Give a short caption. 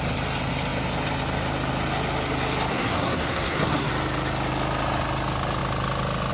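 Small engine of a walk-behind wheat reaper running steadily under load as it cuts standing wheat.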